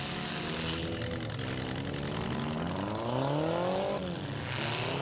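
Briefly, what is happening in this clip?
Engines of several small demolition derby cars revving up and easing off at once, their pitches rising and falling and overlapping throughout.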